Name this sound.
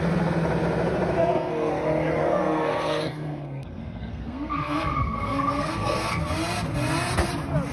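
car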